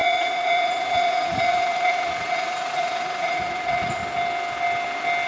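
Railway level-crossing warning bell ringing in a steady pattern of about two strokes a second, each stroke fading before the next: the signal that a train is approaching.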